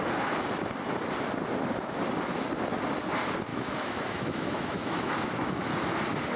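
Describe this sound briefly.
Long freight train of autorack cars rolling past: a steady rushing rumble of steel wheels on rail.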